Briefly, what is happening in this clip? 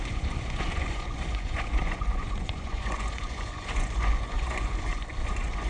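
Tyres rolling over a gravel-and-dirt track, with wind rumbling on the microphone of a camera mounted on the moving vehicle.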